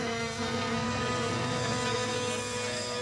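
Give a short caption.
Radio-controlled racing boat engines running on the water: a steady high-pitched whine whose pitch wavers slightly.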